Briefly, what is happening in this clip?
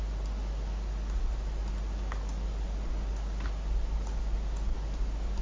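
Scattered light clicks of a computer mouse, about a dozen at irregular intervals, over a steady low hum.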